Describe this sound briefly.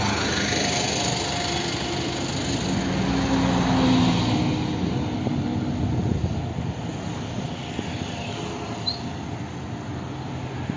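Road traffic on an open highway: a steady wash of engine and tyre noise.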